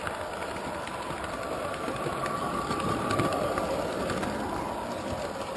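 Model train running along its track, a steady rattle of wheels with small clicks over the rail joints and the whir of its motor.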